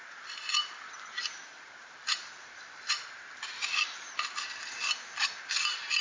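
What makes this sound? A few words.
scraper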